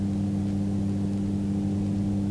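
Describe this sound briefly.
Magni M24 gyrocopter in cruise flight, heard from inside the enclosed cockpit: a steady, low, muffled engine and propeller drone with an even hum that does not change.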